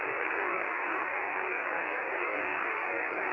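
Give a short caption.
Steady hiss of band noise from a ham radio receiver on 40-metre SSB, heard through the radio's narrow voice passband, with no station readable above it.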